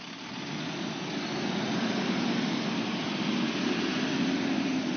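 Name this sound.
garbage truck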